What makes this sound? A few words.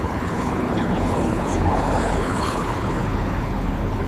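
ambient noise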